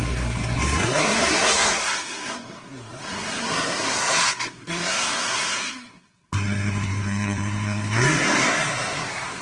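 Supercharged V8 of a Dodge Charger Hellcat at full throttle, pulling away down the drag strip, its pitch climbing and dropping through the gear changes. The sound cuts out abruptly about two-thirds of the way in, comes back just as loud, and climbs again near the end.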